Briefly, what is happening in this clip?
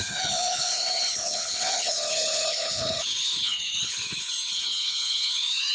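A small handheld rotary tool whining on a steel sword blade, its pitch dipping and rising as it bears on the metal.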